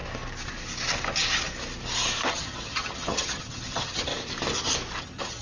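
Coloring-book pages rustling and crinkling as they are lifted and turned by hand, with several sharper paper crackles along the way.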